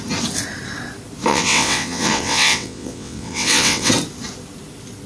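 Kitchen knife slicing through raw skinless chicken thigh on a wooden cutting board, a quiet scraping and rubbing with a few light knocks of the blade meeting the board.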